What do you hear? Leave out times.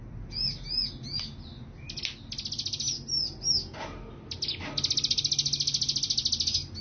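Male ciblek gunung, a prinia, singing persistently in its cage.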